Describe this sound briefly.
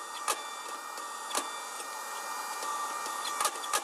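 Power hammer running and striking a red-hot steel billet forged from a large ball bearing, flattening it between flat dies.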